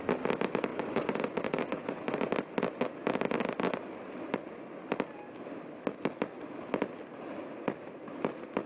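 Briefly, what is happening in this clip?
Aerial fireworks display.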